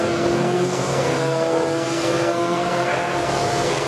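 Several 1600 cc touring race cars running on the circuit, their engines sounding together at different pitches that shift slowly.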